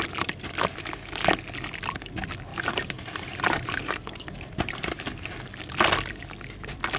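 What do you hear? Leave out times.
Wet red dirt crumbled by hand into a basin of water.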